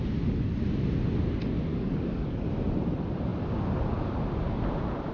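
Wind buffeting the microphone over the steady rush of surf breaking on the beach.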